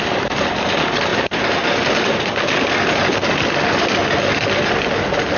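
Loaded metal shopping trolley rattling as it is pushed along a street, its wheels and wire basket giving a run of small irregular clicks.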